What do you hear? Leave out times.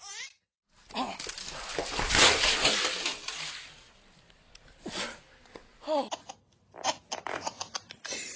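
A baby laughing in quick, repeated giggles.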